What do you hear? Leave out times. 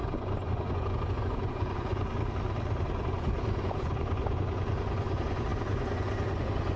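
Ducati motorcycle's engine running under load on a gravel track.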